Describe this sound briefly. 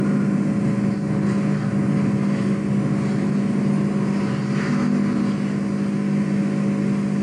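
A steady low hum made of several even tones, with a few faint brief sounds now and then.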